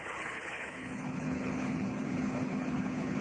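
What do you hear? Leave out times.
Drill rig's engine and drilling mechanism running steadily while drilling a monitoring-well hole. The engine's pitch and load shift a few times.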